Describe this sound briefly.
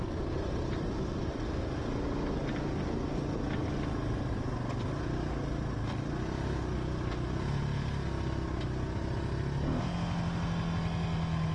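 ATV engine running continuously under way, its pitch shifting up and down as the throttle changes, with rushing noise from the ride over it.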